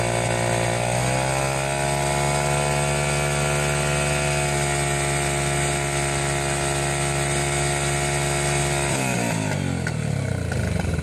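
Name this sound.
dirt bike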